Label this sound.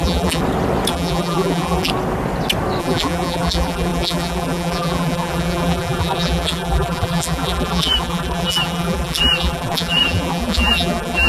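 chewing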